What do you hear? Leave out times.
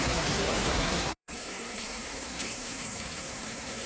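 Flash-flood water rushing down a street, a steady dense rush.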